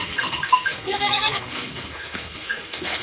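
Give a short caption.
Goats feeding on hung leafy branches: leaves rustling and being torn off.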